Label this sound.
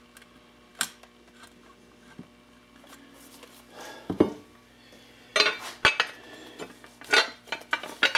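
motorcycle parts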